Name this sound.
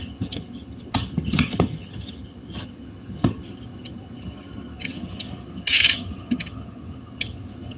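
Lego bricks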